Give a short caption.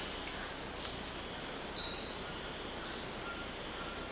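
Rainforest insect chorus: a steady high-pitched drone.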